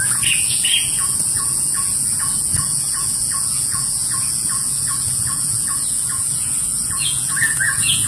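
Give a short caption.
Wild birds chirping and calling in short bursts.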